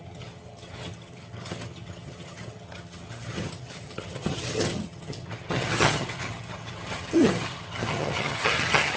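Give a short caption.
Hands untying a satin ribbon and opening a cardboard gift box.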